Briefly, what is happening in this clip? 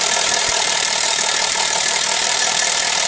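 Makita 14.4 V cordless impact driver spinning a 35 mm hole saw through the sheet steel of a car's fender panel.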